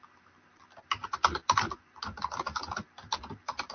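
Typing on a computer keyboard: a quick run of key presses starting about a second in, a brief pause, then a second run.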